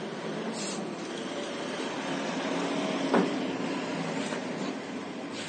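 Aerosol lubricant sprayed through a straw onto an alternator's shaft to free the rotor, in short hisses: one about a second in and another near the end. A single knock sounds around the middle.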